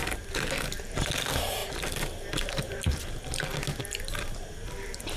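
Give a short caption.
Fried papad (poppadom) crackling as it is broken up by hand.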